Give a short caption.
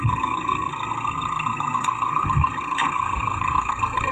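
Tractor engine running steadily while it powers the hydraulic crane boom holding the pole.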